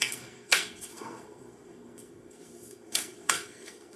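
A deck of cards being handled and shuffled, with four short sharp clicks, the loudest one under a second in.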